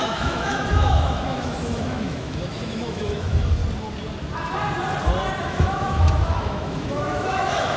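Men's voices calling out in a large hall over a noisy background during MMA ground grappling, with a few dull low thumps.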